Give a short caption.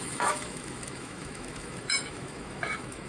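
A stir-fry sizzling and dying away as it is tipped out of a non-stick frying pan, with a metal spoon scraping the pan and clicking against it and the plate a few times.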